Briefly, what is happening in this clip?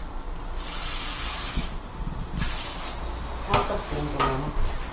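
Fish sauce poured from a metal bowl onto shredded radish in a plastic basin.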